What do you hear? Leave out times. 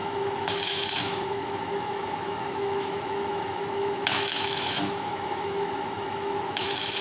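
Electric arc welding on a round steel-wire grill grate.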